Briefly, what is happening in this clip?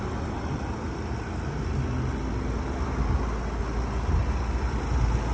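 Ford Transit 2.0 TDCi diesel engine idling steadily, a low even hum.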